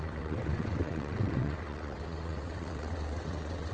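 An engine running steadily with a low hum, with a few louder low rumbles about a second in.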